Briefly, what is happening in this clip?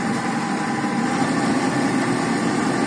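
AIMIX AS2.6 self-loading concrete mixer's engine running.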